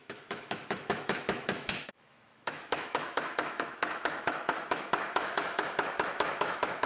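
Rapid, even mallet blows, about five a second, driving the fastening strips down into the channel of an office-panel connector pole. There is a short break about two seconds in.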